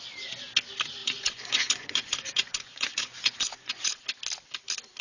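A rapid run of sharp, irregularly loud clicks, several a second, starting about half a second in.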